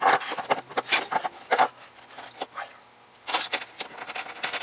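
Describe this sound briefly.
A small wrench and steel bolts or nuts clinking irregularly as the transfer-case shift-cable bracket is fastened under the vehicle, with light scraping between the clicks.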